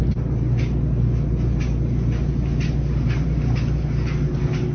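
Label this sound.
footsteps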